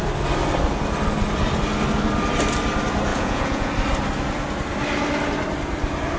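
A propeller aircraft's engine droning steadily, with wind rumbling on the microphone.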